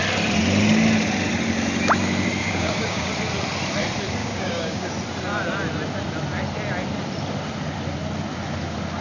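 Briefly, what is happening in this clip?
Scattered voices of a group of people over a steady low rumble of background noise.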